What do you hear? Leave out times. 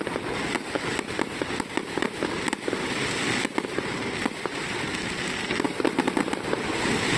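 Fireworks display.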